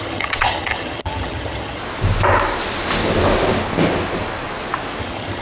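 A quick run of sharp clicks about half a second in, then a few soft, low thumps over quiet room tone.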